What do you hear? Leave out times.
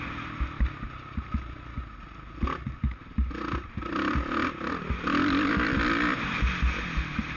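Suzuki RM-Z450 four-stroke single-cylinder motocross engine running on and off the throttle in bursts.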